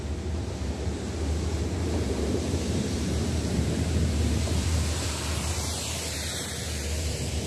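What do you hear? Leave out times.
A Network Rail railhead treatment train, locomotives hauling water-tank wagons, passing at speed: a steady low engine drone under a loud hiss and rush of the train and its rail-cleaning water jets.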